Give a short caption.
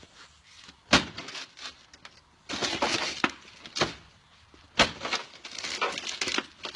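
An axe smashing a television set: about five sharp, separate blows, with the screen's glass and the casing crunching and breaking up between them.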